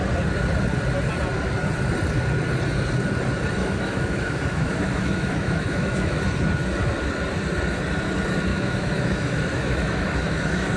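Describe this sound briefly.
Outdoor city ambience.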